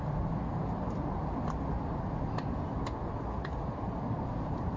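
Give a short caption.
Steady low rumble of road traffic.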